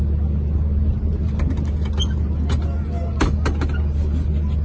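Show-jumping arena ambience: a steady low rumble with faint murmur from the crowd, and a few sharp knocks through the middle, the loudest about three and a half seconds in.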